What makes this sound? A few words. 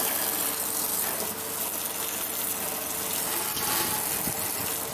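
garden hose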